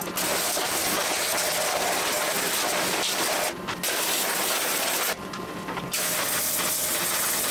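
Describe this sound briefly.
Pressure washer running with a steady hum.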